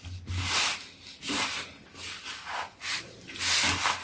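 Hand squeezing and rubbing crumbly mathri dough of flour, semolina and ghee in a plastic bowl: faint scrunching strokes, about one a second.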